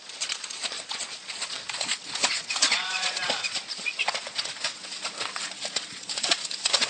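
Horses' hoofbeats on a sand arena, with a short wavering horse whinny about two and a half seconds in.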